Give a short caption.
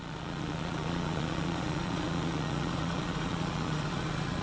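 Hud-Son Oscar 336 Pro portable bandsaw mill running, its engine holding a steady note under a steady hiss as the band blade is pushed through a log.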